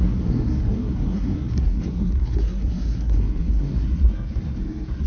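Cabin noise of a Boeing 737-800 rolling on the ground just after landing: a steady low rumble from the engines and the wheels on the pavement.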